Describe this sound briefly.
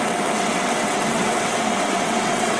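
Recorded vacuum cleaner motor hum mixed with white noise, running steadily without change: a few steady tones over an even hiss.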